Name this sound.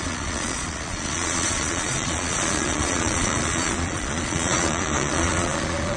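firework fountain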